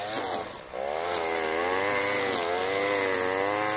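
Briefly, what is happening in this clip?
Alpina Star 55DP two-stroke brushcutter running hard, its engine pitch rising and falling again and again as the cutting head bites into dry weeds and dirt.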